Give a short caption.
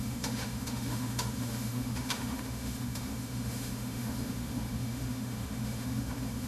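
Sliced onions frying and sizzling steadily in a nonstick frying pan while a metal slotted spatula stirs them, with frequent clicks and scrapes of the spatula against the pan. A steady low hum runs underneath.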